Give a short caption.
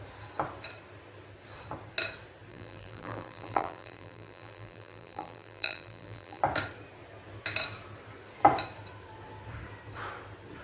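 Hand mixing crumbly roasted gram flour and powdered sugar in a glass bowl.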